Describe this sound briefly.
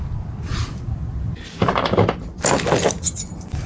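Scattered clicks, taps and clatter of a screwdriver and plastic and metal engine-bay parts being handled while an oil catch can is fitted, over a steady low rumble.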